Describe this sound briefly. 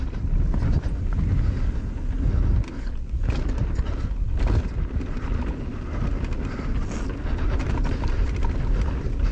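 Riding noise from a mountain bike descending a dirt trail: wind buffets the action camera's microphone while the tyres rumble and the bike rattles and knocks over rough ground, with many short bumps throughout.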